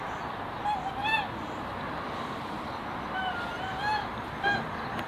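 Domestic geese honking: two short honks about half a second in, then three more between the middle and near the end.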